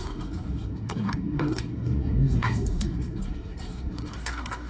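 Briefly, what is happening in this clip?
Plastic nail-tip swatch sticks clicking and tapping as they are handled and pressed onto a card with tape, with light rustling of paper and tape.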